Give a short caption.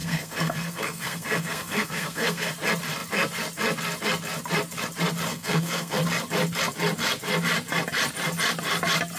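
A blade working bamboo by hand.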